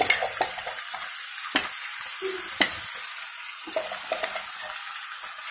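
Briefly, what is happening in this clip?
Onion paste sizzling in hot oil in a metal kadai.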